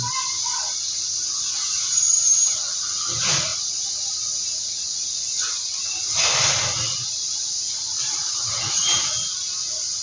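Steady high-pitched chirring of insects, with a few faint, soft handling noises from food preparation about one and a half, three and a half, six and a half and eight and a half seconds in.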